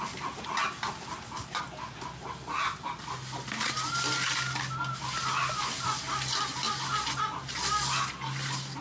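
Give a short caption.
A whole fish being scaled with a knife and scrubbed with coarse salt in an aluminium bowl: scraping strokes and gritty clicks against the metal.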